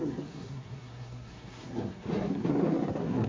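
Indistinct, muffled voice with no clear words: a brief sound at the start, then a louder one lasting about a second and a half in the second half.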